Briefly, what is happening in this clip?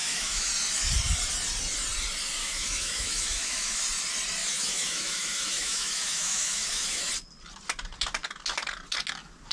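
Aerosol spray-paint can hissing steadily as red paint is sprayed onto the hut's planks and rock.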